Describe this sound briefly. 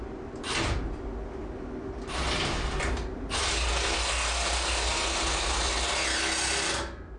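Cordless drill driving screws into a steel rack frame.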